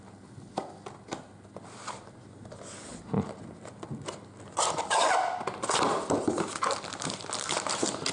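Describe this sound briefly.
Plastic shrink-wrap being picked at and peeled off a trading-card box, crinkling and tearing.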